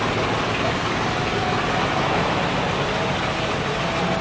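Steady hum of a diesel engine running, an even drone with a faint constant tone.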